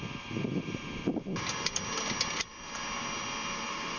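Hands working a clamp against a square steel tube frame: handling noise, then a quick run of light clicks and taps about two seconds in. After that a steady mechanical hum holds to the end.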